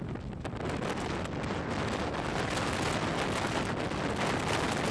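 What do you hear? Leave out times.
Strong gusting wind buffeting the microphone.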